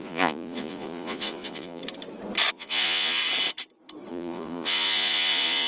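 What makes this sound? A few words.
power wrench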